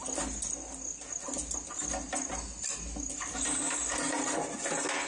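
Irregular clicks, taps and rustles of hands working on a motorcycle fuel tank and the fuel pump's wiring and connector during fuel pump removal.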